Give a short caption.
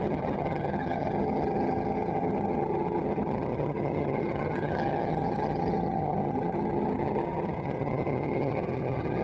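Go-kart engine heard onboard while lapping.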